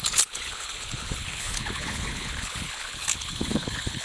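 A stream running steadily, under rustling, scraping and a few sharp clicks as a fine nylon fishing net is handled over river stones.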